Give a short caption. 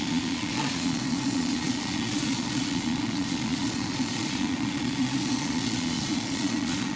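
Hand hammer striking a red-hot steel bar on an anvil, forging a hammer eye drift.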